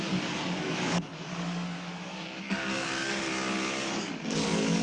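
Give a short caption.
Lancia-Ferrari D50's V8 racing engine at speed, its note climbing under acceleration and dropping sharply several times as the driver changes gear or lifts off.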